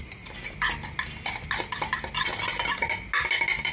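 A metal utensil clinking and scraping quickly and repeatedly against a tuna tin and a ceramic bowl as canned tuna is emptied out and flaked, the strokes growing denser and louder in the second half.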